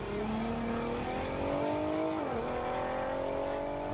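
Car engine running hard under acceleration, its pitch climbing steadily, dropping sharply about two and a half seconds in, then climbing again.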